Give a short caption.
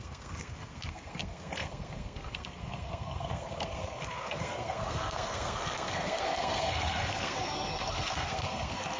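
Small LGB garden-railway locomotive running on its track: scattered clicks from the wheels on the rails.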